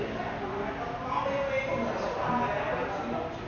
Kuo-Kuang Motor Transportation - Bus station hall
Bus station hall at night, Sony ECM-MS907, Sony Hi-MD MZ-RH1